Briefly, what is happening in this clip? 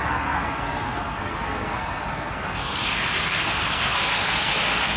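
Water spray from a D&S IQ 2.0 touchless car wash striking a car.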